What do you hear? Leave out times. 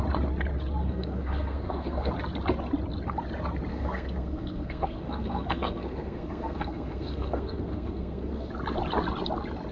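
Sea water lapping and trickling in the shallows.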